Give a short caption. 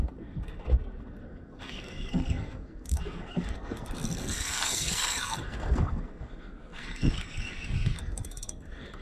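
Small fishing boat on open water.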